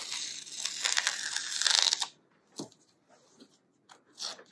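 A strip of tape peeled off the edge of painting paper, a ripping noise for about two seconds that stops suddenly, then a couple of faint crinkles.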